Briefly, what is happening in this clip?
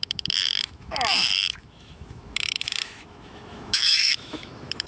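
Baitcasting reel's drag buzzing in five short rasping bursts, one of them a fast run of clicks, as a hooked wels catfish of about two metres pulls line off the spool.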